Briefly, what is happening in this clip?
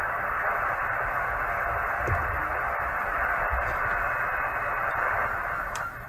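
Kenwood TS-430S HF transceiver giving a steady static hiss from its speaker while being tuned across the 40-metre band in upper sideband, with no stations to be heard.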